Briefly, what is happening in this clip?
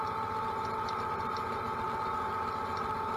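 John Deere compact utility tractor's diesel engine running steadily while it drives through tall grass, with a steady high whine over the engine note.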